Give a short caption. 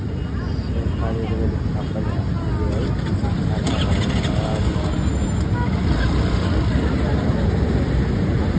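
Riding on a motorbike through busy city traffic: the bike's engine and heavy wind noise on the microphone, with other vehicles around.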